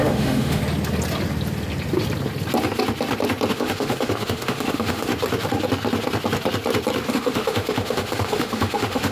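A fast, even run of short tapping or knocking strokes, several a second, starting about three seconds in over a low steady background hum.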